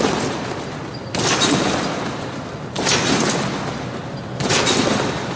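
A trampoline mat being bounced on: a landing about every second and a half, four in all, each a short noisy burst.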